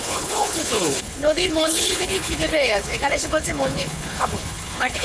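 Mostly people talking, over the steady noise of street traffic.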